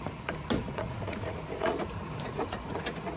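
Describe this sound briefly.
Low steady hum of an idling old Ford Focus engine, under irregular sharp clicks and crunches close to the microphone from handling the cords and walking in snow.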